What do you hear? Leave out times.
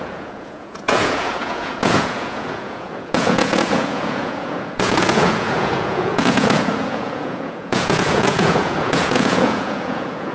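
Aerial firework shells bursting in quick succession.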